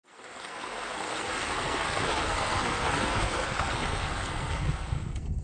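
Running water splashing from a stone-clad pool water feature. It fades in about half a second in and holds steady, then the splashing drops away near the end, leaving a low rumble.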